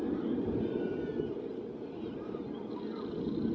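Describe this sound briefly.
Riders screaming and yelling on a flipping, spinning thrill ride, many short rising and falling cries over a steady low rush of ride noise.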